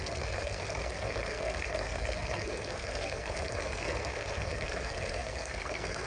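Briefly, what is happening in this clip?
Water running steadily from the bronze spout of a stone shrine purification basin (temizuya) into the full basin and spilling over its rim in thin streams.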